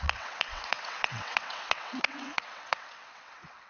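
Audience applauding: one pair of hands claps sharply about three times a second over a softer spread of clapping, and the applause fades away after about three seconds.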